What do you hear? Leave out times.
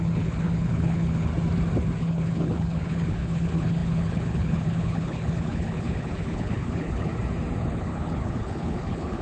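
CLAAS Lexion 760 TT combine harvester cutting and threshing standing wheat. Its Caterpillar C13 diesel runs under steady load beneath the noise of the machine, giving a continuous loud drone with a strong low hum that eases somewhat after about the midpoint.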